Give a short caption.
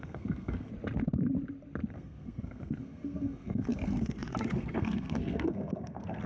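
Muffled sound of water heard from a phone camera held underwater: low rumbling and gurgling with many scattered knocks and clicks.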